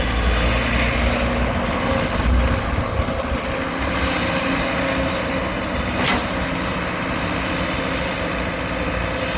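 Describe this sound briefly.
Caterpillar 312 hydraulic excavator running steadily with an even engine hum while it digs and swings soil.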